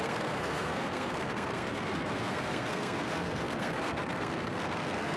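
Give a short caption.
Heavy wind rushing over the microphone of a Honda CBR600RR sportbike riding at road speed, steady and loud.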